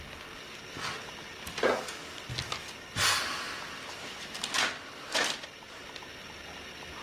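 Footsteps on a stage floor and the handling of a paper magazine: a longer rustle about three seconds in, then two louder sharp paper swishes about half a second apart as it is opened and held up.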